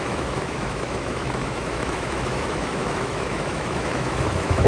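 Steady hiss of heavy rain falling on the sailboat and the sea around it, with a knock near the end.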